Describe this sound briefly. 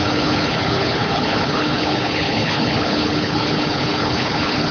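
CNC router spindle running steadily with its bit cutting into a wooden board, a constant machine whine over the noise of the cut.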